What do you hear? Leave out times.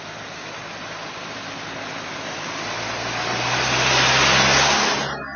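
A motor vehicle approaching and passing close by.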